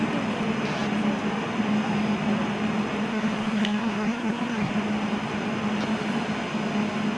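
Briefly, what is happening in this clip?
Steady hum and hiss of an indoor ice rink's machinery, a constant low drone under an even hiss, with a few faint brief scrapes.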